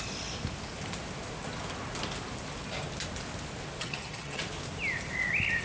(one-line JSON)
{"title": "rue de Belleville, Paris, France (J-Y Leloup) - Sparse rain & songbird solo in a Paris backyard", "date": "2014-06-30 19:01:00", "description": "The rain ends at the end of the day, around 6PM during summer 2014, and a bird starts to sing, in a peaceful ambiance in an upper Belleville backyard in Paris. Raindrops keep falling on metal and glass. Distant chuch bell.", "latitude": "48.88", "longitude": "2.39", "altitude": "105", "timezone": "Europe/Paris"}